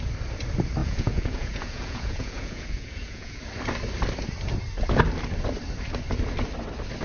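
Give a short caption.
Mountain bike riding fast down a rocky dirt trail: wind rumbling on the microphone over tyre noise and the bike rattling and knocking over rocks.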